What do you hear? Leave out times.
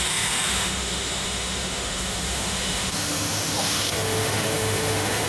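An electric abrasive grinding wheel grinding the edges of a stack of steel fork blanks.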